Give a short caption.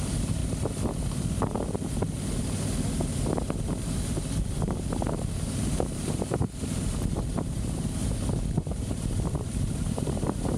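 Motorcycle engine running steadily under heavy wind buffeting on the microphone, with frequent short knocks and rattles.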